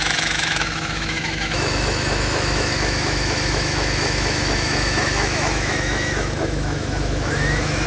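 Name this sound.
engine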